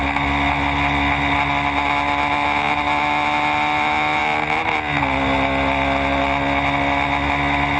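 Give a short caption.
Honda Twister 250's single-cylinder four-stroke engine pulling hard at high revs.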